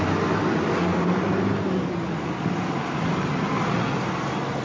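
Tractor engines running, a steady low drone over a wide rushing noise.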